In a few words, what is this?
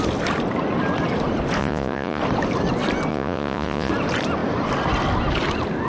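birds, rowing boat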